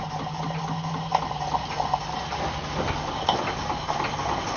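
Scratch-built overtype model steam engine running under steam, its exhaust making a quick, light ticking, over a steady low hum.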